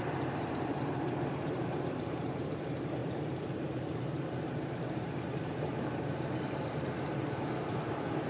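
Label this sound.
ship engine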